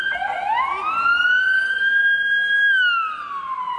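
A siren wailing: its pitch drops and climbs again just after the start, holds high for about two seconds, then slides down about three seconds in.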